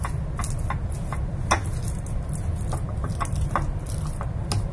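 Metal fork mixing soft herb butter in a ceramic baking dish: light, irregular clicks and scrapes of the tines against the dish, a few a second, one sharper click nearly two seconds in.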